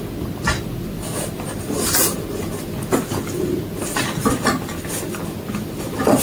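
Blunt scissors working at toy packaging: faint scattered snips, clicks and scratchy rubbing as the cut goes hard, with one sharper click near the end.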